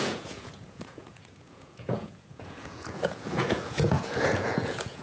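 Cardboard box flaps being pulled open and clothing rustling as it is handled inside the box, with a sharp knock about four seconds in.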